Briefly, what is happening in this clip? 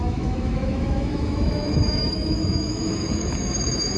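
DSB Litra SA S-train electric multiple unit pulling out.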